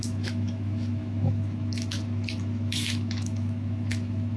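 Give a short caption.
Close-up eating sounds: chewing of crunchy fried chicken, with lip smacks and mouth clicks, over a steady low hum.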